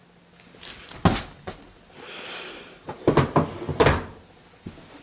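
Handling noise from a USB cable being fiddled with and plugged into a laptop: a few sharp knocks and clicks, with a short rustle between them.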